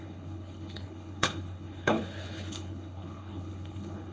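Two light clinks of kitchen bowls or a spoon, about a second and a half and one and a half seconds in, over a low steady hum, while hot water is added to chocolate cake batter in a ceramic bowl.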